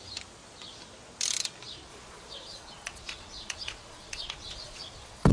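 Click-type torque wrench ratcheting and clicking as it rechecks the Ecotec timing chain guide bolts at 89 inch-pounds, with light scattered clicks and a short sharp rasp about one and a half seconds in. A loud low thump near the end.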